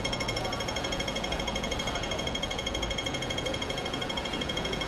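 Hong Kong pedestrian crossing audible signal ticking rapidly and evenly, the fast rhythm that tells pedestrians the green walking man is lit and it is time to cross. Low street and crowd noise lies beneath.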